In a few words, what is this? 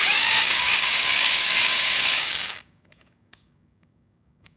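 drill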